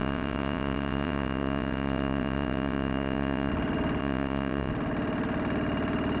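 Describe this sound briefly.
Wooden motorboat's engine running steadily under way, a loud even drone with a thin steady whine on top, along with water washing past the hull.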